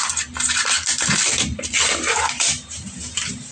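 Thin plastic yogurt pot crinkling as it is squeezed to empty the yogurt into a glass mixing bowl: a run of short crackles that dies away about two and a half seconds in.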